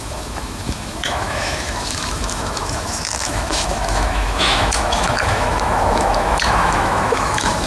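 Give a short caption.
Fresh strawberries being bitten and chewed.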